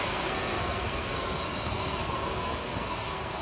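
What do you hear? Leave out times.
Boeing 747-400F freighter's four jet engines running at low power as the aircraft rolls along the runway after landing: a steady rush of noise with a high whine held at one pitch.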